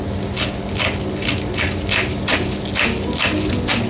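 Kitchen knife chopping on a cutting board in quick, steady strokes, about three a second, starting about half a second in: mincing raw chicken.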